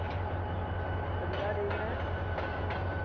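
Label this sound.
passenger train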